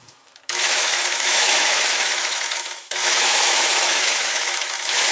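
Jigsaw running a long hacksaw blade in a homemade handled blade guide, not cutting anything. It switches on about a second in, cuts out for a moment around the three-second mark, then runs again.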